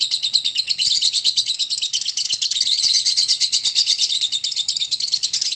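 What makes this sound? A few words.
lovebird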